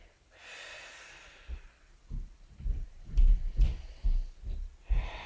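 A woman breathing slowly during a stretch: a long soft breath, then another near the end. Between the two breaths come a few soft low bumps and two sharp clicks about half a second apart, which are the loudest sounds.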